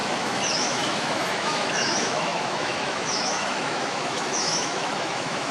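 A bird repeats a short, high chirp that dips and rises again, five times at even spacing, over a steady background hiss.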